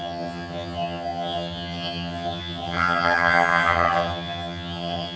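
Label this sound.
rooster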